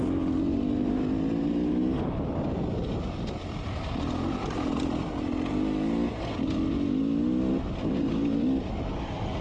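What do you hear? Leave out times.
Beta enduro motorcycle engine being ridden hard, its pitch climbing and dropping again and again as the throttle is opened and closed, with a few sharp knocks along the way.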